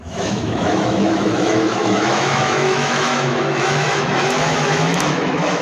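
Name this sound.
monster truck engine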